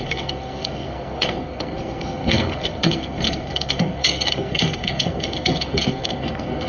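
Irregular metal clicks and knocks as a C-clamp is fitted over the old brake pad against the rear brake caliper's piston, ready to press the piston back. A faint steady hum sits underneath.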